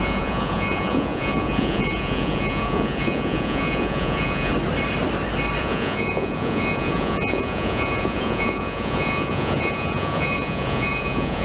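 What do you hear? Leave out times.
Passenger train rolling slowly through the station, its cars rumbling past, with a steady high-pitched whine throughout.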